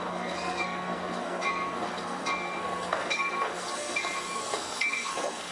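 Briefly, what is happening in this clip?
Amtrak Pacific Surfliner passenger train pulling slowly into the platform over a steady low hum.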